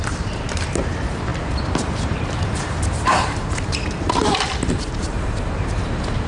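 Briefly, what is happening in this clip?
A long tennis rally on a hard court.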